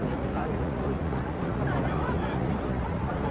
graz i. - weihnachtsmarkt am eisernen tor
weihnachtsmarkt am eisernen tor